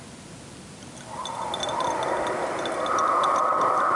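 The soundtrack of a video playing through a laptop's small speakers: a hazy swell that rises from about a second in and is loudest near the end.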